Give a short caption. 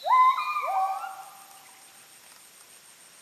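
Müller's gibbons (Bornean gibbons) calling.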